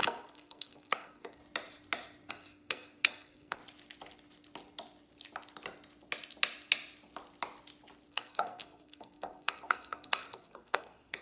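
Wooden spatula stirring and mashing guacamole in a bowl, with repeated sharp, irregular knocks and clicks of the spatula against the bowl, about two to three a second.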